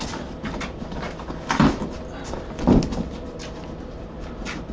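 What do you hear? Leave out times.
A large cardboard bicycle box is opened by hand, its top flaps pulled up and folded back. There are dull cardboard thumps and rustling.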